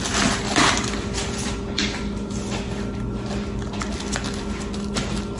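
Kitchen clatter: a sharp knock about half a second in and a lighter click about a second later, then scattered faint ticks over a low steady hum.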